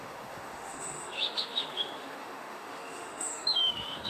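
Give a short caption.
Small songbirds chirping: short high calls and brief twittering phrases come at irregular intervals over a steady outdoor hiss.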